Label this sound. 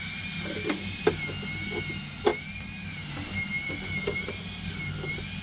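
fuse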